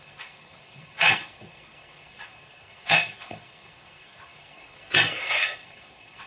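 A metal spoon clinking against a ceramic soup bowl while scooping soup: three separate clinks about two seconds apart, the third trailing on briefly for about half a second.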